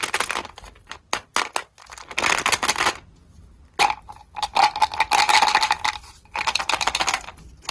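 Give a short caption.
Close-up handling of candy packaging.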